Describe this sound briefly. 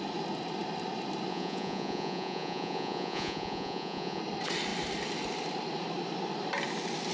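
Propane camp stove burner running with a steady hiss under a frying pan.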